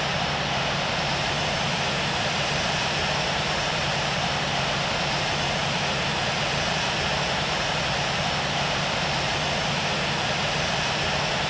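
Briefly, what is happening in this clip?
Boeing 737-700's CFM56 jet engines running steadily.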